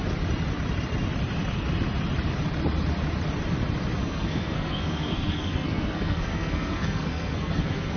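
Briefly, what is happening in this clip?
Wind buffeting the microphone over a steady low rumble, with the faint whir of a BMW's electric-hydraulic retractable hardtop folding closed beneath it.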